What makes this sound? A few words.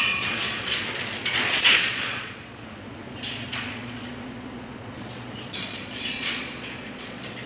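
dog cage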